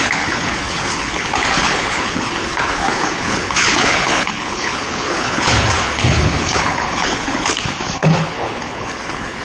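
Ice hockey play on an indoor rink: skates scraping the ice, with scattered clacks of sticks and puck, and a louder knock with a low thud about eight seconds in.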